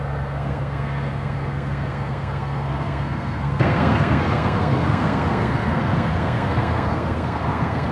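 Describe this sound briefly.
Steady engine roar with a low hum underneath.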